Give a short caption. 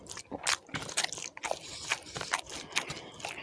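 Close-miked eating of chicken curry and rice by hand: chewing and wet mouth noises, with the squelch of curry-soaked rice mixed in the fingers. Many sharp clicks at irregular intervals throughout.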